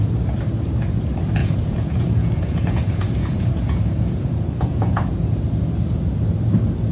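A whisk stirring thick cornbread batter in a large mixing bowl, its wires knocking against the bowl in scattered, irregular clicks, over a steady low hum.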